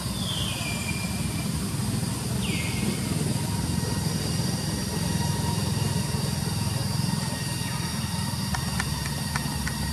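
Forest ambience: a steady low rumble under a faint high insect hum. Two short whistled calls fall in pitch, about one second and two and a half seconds in. A few faint clicks come near the end.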